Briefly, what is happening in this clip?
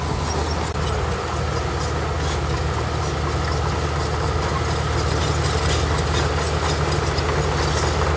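Heavy earthmoving machine's diesel engine running steadily.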